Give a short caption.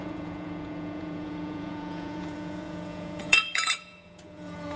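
Hydraulic press brake at work: the steady hum of its hydraulic pump as the punch comes down and bends a strip of sheet.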